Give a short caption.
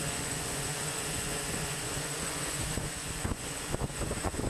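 Electric motors and propellers of an eight-rotor multirotor drone (octocopter) in flight, heard from a camera mounted on the drone itself: a steady, loud whine whose pitch wavers as the motors change speed.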